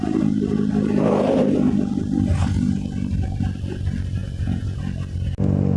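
Motorcycle engine running steadily under way, with a brief rush of noise about a second in. Near the end it jumps abruptly to a louder, fuller engine note.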